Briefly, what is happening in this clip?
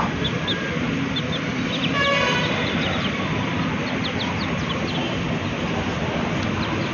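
Chickens, chicks among them, peeping and clucking as they peck at scattered feed, with short high calls here and there.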